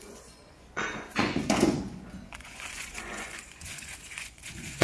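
Freshly die-cut cardboard jigsaw pieces rustling and clicking as hands stir them on the puzzle die, after a large paper sheet is lifted off it. The sound comes in short bursts, the loudest a sharp scrape about four and a half seconds in.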